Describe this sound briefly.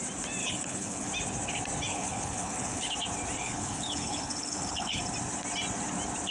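Outdoor ambience of insects and birds: a steady high insect buzz.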